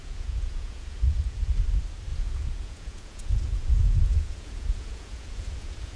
Soundscapes > Urban
250830 11h59 Gergueil Bells from West
Subject : Recording the church bells Date YMD : 2025 August 30 Around 11h59 Location : Gergueil 21410 Bourgogne-Franche-Comté Côte-d'Or France. Sennheiser MKE600 with stock windcover. P48, no filter. A manfroto monopod was used. Weather : A little windy more than the wind-cover could handle. Processing : Trimmed and normalised in Audacity. Notes : I had my back to the south trying to use my body as a windshield. My grandmother on her death-bed, a bit confused wanted me to record the bells facing to the east as the bells "project to the est". I obliged so headed west, to record to the east.
Cote-dor, country-side, Tascam, mke600, France, FR-AV2, Hypercardioid, bell, rural, ring, 21410, Gergueil, mke-600, church, field-recording, ambience, shotgun-mic, Bells